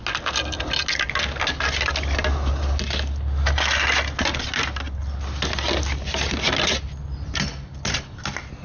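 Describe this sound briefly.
Wooden slats being wrenched out of a metal bed frame's plastic slat clips and tossed onto hard ground: repeated clattering knocks of wood, snapping and rattling of the metal frame.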